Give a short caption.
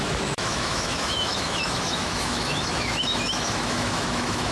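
Outdoor street ambience: an even background hiss.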